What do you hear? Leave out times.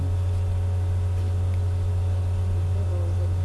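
Steady low electrical hum, with a few faint steady higher tones above it.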